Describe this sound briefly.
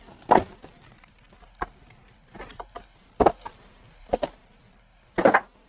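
Scattered soft taps, clicks and rustles of a cardboard trading-card box and card packs being handled: about a dozen short separate sounds with quiet between them, the loudest late on.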